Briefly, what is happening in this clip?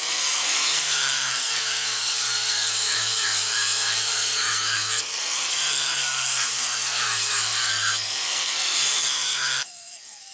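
Angle grinder with an 80-grit sanding disc grinding down the steel face of a double-bit axe head, taking out rust, scratches and dings as the first-grit stage of polishing.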